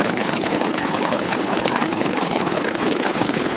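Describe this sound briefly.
Aerial fireworks going off in a dense, continuous barrage of crackling and popping bursts.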